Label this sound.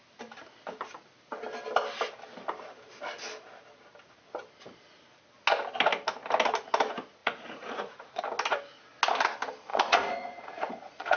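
ratchet wrench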